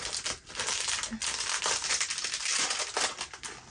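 Small packet of a charm bracelet being handled and opened, its packaging crinkling in irregular bursts throughout.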